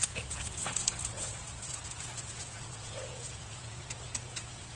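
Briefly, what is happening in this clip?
A dog chewing and tugging at a thick, frayed rope swing.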